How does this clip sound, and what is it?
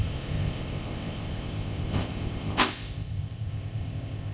Sound effects > Other mechanisms, engines, machines
This sound captures the click of an Electrical power panel switch being activated.